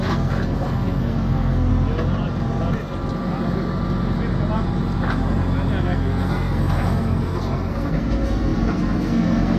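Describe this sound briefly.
Diesel engine of a backhoe loader running steadily.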